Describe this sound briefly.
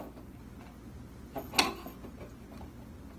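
Perforated sheet-metal tube cage of an Ampeg B-15-N amplifier being fitted over the tubes onto the chassis: light metal clicks and rattles.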